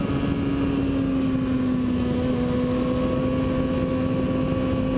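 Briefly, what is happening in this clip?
Motorcycle engine at speed on a racetrack, heard from an onboard camera under heavy wind noise.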